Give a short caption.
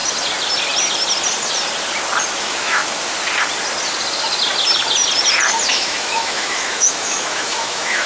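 Several wild birds calling.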